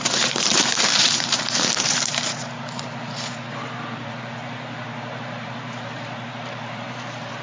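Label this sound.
snack packaging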